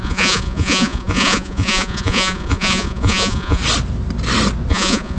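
Farrier's hoof rasp filing a horse's hoof during a trim: steady, even rasping strokes, about three a second.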